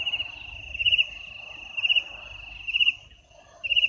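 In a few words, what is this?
cricket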